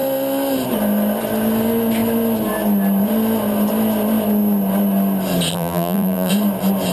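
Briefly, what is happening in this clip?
Ford Fiesta R2 rally car's engine heard from inside the cabin at full stage pace, its pitch climbing and dropping again and again through the gears.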